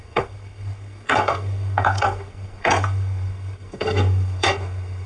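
A small porcelain cup knocking and clinking against glass bowls of cake batter and the baking pan: about seven sharp separate knocks, a few in quick pairs.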